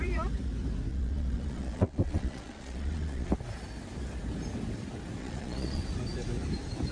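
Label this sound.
wind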